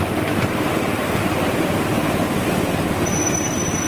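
Steady rumble and rapid clatter of a miniature railway passenger car's wheels running along the track during a ride. A thin, high, steady squeal comes in about three seconds in.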